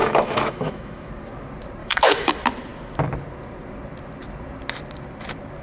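Thin PET plastic strips crinkling as they are handled, then clear packing tape pulled off its roll with a short loud rip about two seconds in, followed by a few faint clicks.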